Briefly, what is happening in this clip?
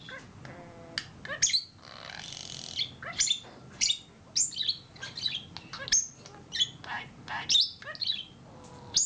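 Budgerigar chatter: a fast, unbroken run of short, sharp chirps, clicks and squawks.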